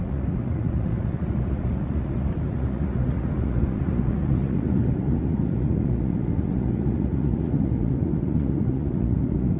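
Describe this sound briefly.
Steady cabin noise of a jet airliner in flight: engine and airflow noise, heaviest in the low end.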